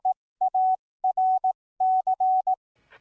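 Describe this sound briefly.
Morse code sent as a single steady beep tone, keyed on and off in groups of short and long elements with pauses between the groups.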